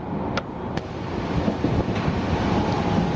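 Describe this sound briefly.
Mumbai suburban local train running, heard inside the carriage beside an open doorway.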